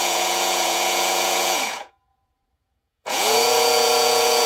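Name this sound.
soap dispenser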